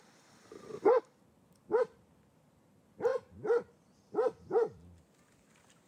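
Large white farm dog barking six times: two single barks, then two quick pairs, the first bark the loudest.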